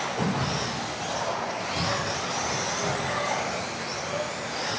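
Electric RC off-road buggies with brushless modified-class motors racing on an indoor track: high motor whines rising and falling in pitch as the cars accelerate and brake, over tyre noise in an echoing hall. A couple of dull knocks come through, about half a second in and again near two seconds.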